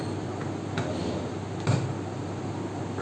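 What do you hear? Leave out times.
Small clicks and taps from a screwdriver fastening wires into the screw terminals of a plastic smart-switch module.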